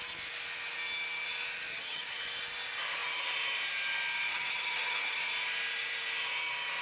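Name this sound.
angle grinder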